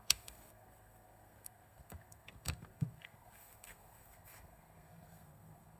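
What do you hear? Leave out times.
Handling clicks from a handheld CCTV tester and its cable.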